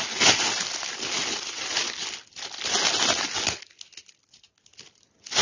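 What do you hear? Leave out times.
Metallic foil gift wrap crinkling and rustling as hands pull it open.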